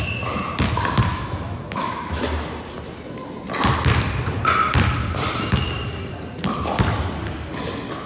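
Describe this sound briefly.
Basketballs bouncing on a sports hall floor in irregular runs of dribbles, with sneakers squeaking briefly as the players cut and drive in a large hall.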